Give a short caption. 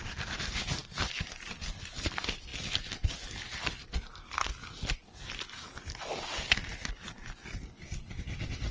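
Disposable-gloved hands rubbing and rustling fast and hard close to a microphone: a continuous rubbing noise full of sharp crackles and clicks.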